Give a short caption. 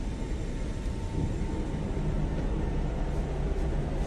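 Steady low rumble and hum of a cargo ship's machinery under way.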